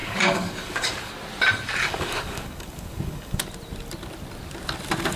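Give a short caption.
Kindling burning in the open firebox of a small metal tent stove, crackling with scattered sharp pops and knocks.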